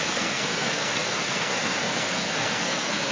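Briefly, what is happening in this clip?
A waterfall, a single thin stream of water plunging down a rock face into a shallow pool, making a steady, unbroken rushing hiss.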